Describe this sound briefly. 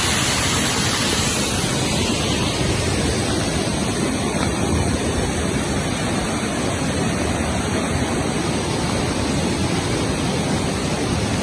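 Small waterfall running full after rain.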